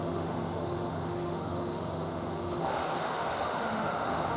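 Keio 8000-series electric train standing at the platform with a steady electrical hum from its onboard equipment. About three seconds in, a rushing hiss sets in as the train gets ready to pull away.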